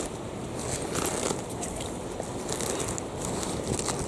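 Wind buffeting the camera microphone as a steady rushing noise, with faint rustling and a sharp handling click at the start and again near the end.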